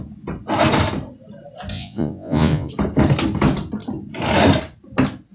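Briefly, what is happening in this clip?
Irregular hollow plastic knocks and scraping as a Fujitsu dryer's plastic cabinet is shifted and rocked into place on its base.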